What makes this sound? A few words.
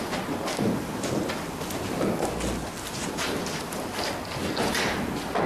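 cricket bat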